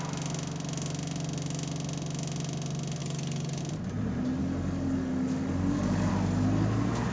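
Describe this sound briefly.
A turbocharged bus engine heard from inside the passenger cabin. It drones steadily at idle with a high hiss.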